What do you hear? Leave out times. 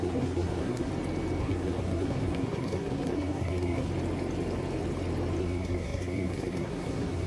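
Water running and splashing steadily in a fish-rearing tank, over a constant low hum.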